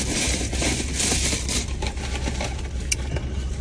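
Paper takeout bag and food containers rustling and crinkling as they are rummaged through, with one sharper click about three seconds in. A steady low hum of the car cabin runs underneath.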